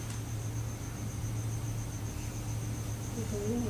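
Steady low hum with a faint, rapid, evenly pulsing high note over it. Near the end, a person's voice comes in, wavering up and down in pitch.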